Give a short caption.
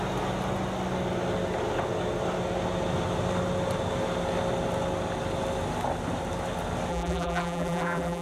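Engine of a 500 hp Claas Xerion 5000 tractor running steadily under load as it drives along, towing a heavy trailed drum wood chipper, a continuous drone with road and tyre noise.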